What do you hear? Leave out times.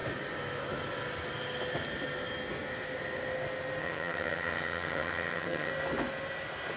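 JR East 719 series two-car electric train pulling away, with a steady motor whine over the rumble of its wheels on the rails.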